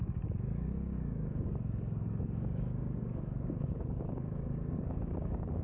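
Bajaj Dominar motorcycle engine running under way, its note rising and falling a little with the throttle.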